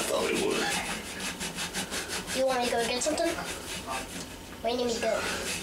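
Quick back-and-forth rubbing on a metal baseball bat's barrel, about four or five strokes a second, as the bat is scrubbed clean by hand. The scrubbing stops about two and a half seconds in, and low voices are heard briefly twice.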